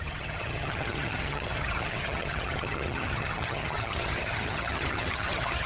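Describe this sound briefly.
Steady rushing of running water, like a stream or fountain.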